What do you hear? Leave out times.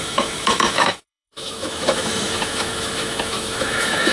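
Metal parts clicking and clinking as a hand-made change-wheel quadrant arm is fitted onto a small lathe's headstock.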